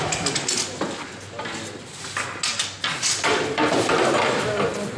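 Practice swords striking round shields during group sparring: a series of irregular sharp knocks and clacks, echoing off the concrete of a parking garage.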